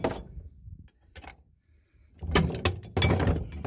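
Steel safety chains and their hooks rattling and clinking against a pickup's bed: a short clatter at the start, a pause, then a longer run of jangling in the second half.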